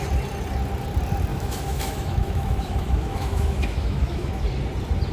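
Outdoor street ambience: a steady low rumble with a faint steady hum above it and a few light clicks.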